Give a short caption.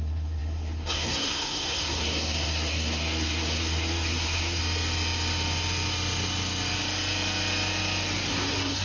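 A few sharp clicks and knocks.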